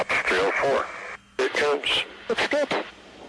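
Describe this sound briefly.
Unclear voices over a radio communication loop. Short transmissions with hiss cut in and out abruptly, about a dozen of them, with quiet hum between.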